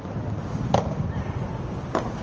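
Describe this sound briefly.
Soft tennis rally.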